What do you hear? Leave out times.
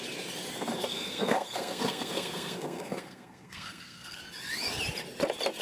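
Electric motors of R/C monster trucks of the Tamiya Clod Buster kind racing: a high whine that rises and falls as the trucks speed up and slow. Short knocks and clatter come from the trucks bouncing over the ramps.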